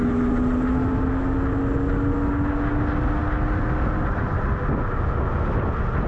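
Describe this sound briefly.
Nanrobot LS7+ electric scooter's motors whining while riding.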